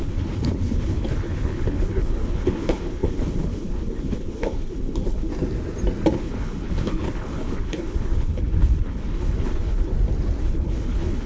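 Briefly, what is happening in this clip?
Riding a bicycle with a handlebar-mounted webcam: a steady low rumble of wind buffeting the microphone and of the road.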